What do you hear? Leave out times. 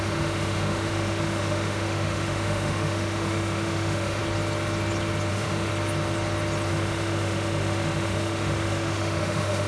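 Sweet potato chunks deep-frying in a pot of oil: a steady sizzle with faint scattered crackles, over a steady low hum.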